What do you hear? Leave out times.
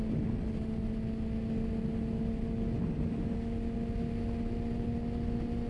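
BMW S1000RR's inline-four engine running at a steady, unchanging pitch while cruising, under heavy wind rush.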